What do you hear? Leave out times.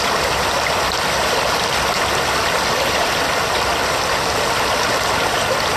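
Ducks quacking.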